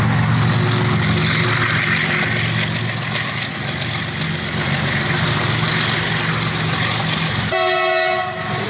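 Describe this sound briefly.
WDG4G diesel locomotive's 16-cylinder two-stroke EMD engine running hard under full acceleration as it passes.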